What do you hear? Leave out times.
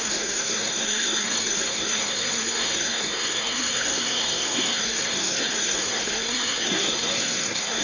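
Night insects chirring steadily in forest undergrowth, a constant high buzz with a few faint clicks.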